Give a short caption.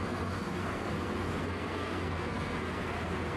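GWR High Speed Train with class 43 diesel power cars running past and pulling away. A steady diesel engine hum sits over the running noise of the wheels on the rails.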